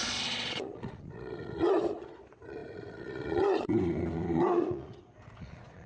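Large black guard dog barking behind a metal gate: a harsh noisy burst at the start, then three loud barks between about one and a half and four and a half seconds in.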